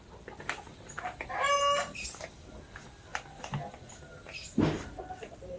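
Chickens clucking and calling, with one short, clear call about one and a half seconds in and a short louder sound a little after four and a half seconds in.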